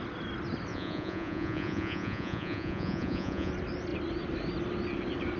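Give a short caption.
Airbus A380 jet engines rumbling during landing and rollout, with a steady hum under the noise.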